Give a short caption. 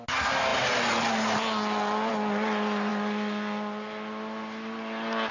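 Rally cars taking a bend at full attack one after another, about four in turn, engines revving hard and falling away through gear changes.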